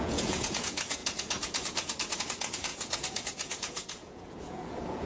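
A matraca, the wooden clapper sounded in Holy Week processions in place of bells, clacking rapidly and evenly at about eight clacks a second for nearly four seconds, then stopping abruptly.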